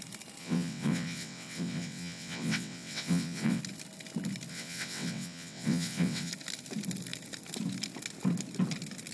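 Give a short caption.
A large wood fire crackling steadily, with many sharp pops, as the timber frame of a replica longship burns.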